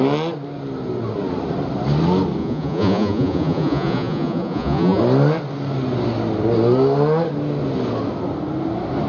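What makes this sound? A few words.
motorcycle engine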